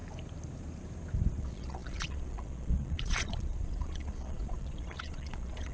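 Water splashing as a striped bass is let go over the side of the boat: a dull knock about one and a half seconds in, then two short splashes, over a low steady rumble of wind on the microphone.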